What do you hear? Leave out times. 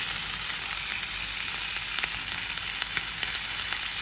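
Pork-belly-wrapped cherry tomato skewers frying in a nonstick pan over medium heat: the sizzle starts softly, builds.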